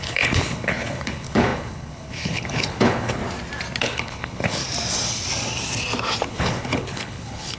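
Small plastic tint squeegee working wet window film along the bottom edge of a car door window: a few faint clicks and taps of the tool on the glass, then a soft scraping stretch about four and a half seconds in.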